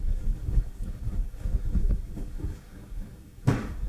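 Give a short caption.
Firm pastry dough being kneaded by hand on a wooden worktop: irregular low thumps and pushes as it is folded over and knuckled down.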